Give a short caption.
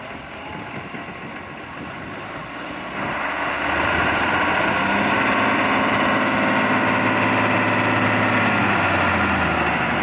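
2014 Case IH Puma 130 tractor's six-cylinder diesel running as the tractor is driven.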